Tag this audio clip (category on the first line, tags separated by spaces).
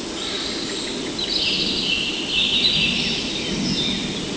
Soundscapes > Nature
Dendrophone artistic-intervention natural-soundscape data-to-sound weather-data raspberry-pi nature field-recording phenological-recording alice-holt-forest soundscape sound-installation modified-soundscape